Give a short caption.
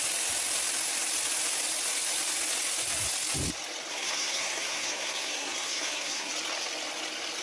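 Chicken Manchurian gravy sizzling on a hot sizzler plate, a steady hiss.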